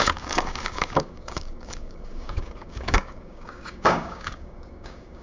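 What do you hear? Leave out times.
Foil-wrapped 2018-19 Upper Deck Series 1 hockey card packs crinkling as they are pulled out of the hobby box and stacked, with sharp taps as packs are set down.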